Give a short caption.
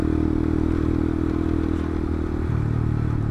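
Yamaha Byson (FZ16) single-cylinder four-stroke engine, fitted with a Honda Tiger carburettor, running steadily while the motorcycle is ridden.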